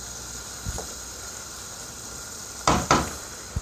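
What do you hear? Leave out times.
A wooden spatula stirring keema sauce in a non-stick pan over a faint simmering sizzle.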